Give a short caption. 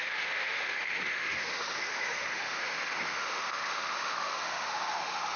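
Marinated beef pieces going into hot oil with browned onions and sizzling steadily.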